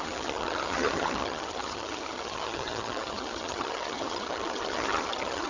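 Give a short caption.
Shallow river running over a stony bed: a steady rush of flowing water.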